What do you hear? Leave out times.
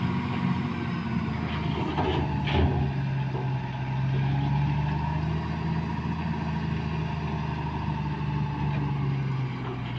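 Ashok Leyland tipper truck's diesel engine idling.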